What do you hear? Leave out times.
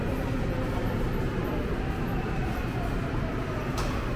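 Subway train running with a steady rumble and a faint whine that falls slowly in pitch.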